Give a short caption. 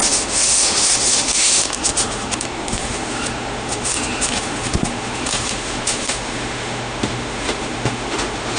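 Clear plastic bags holding model-kit parts crinkling and rustling as they are handled, on and off.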